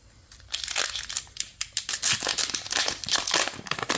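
Foil wrapper of a Yu-Gi-Oh booster pack crinkling and tearing as it is ripped open. The crackling starts about half a second in and goes on without a break.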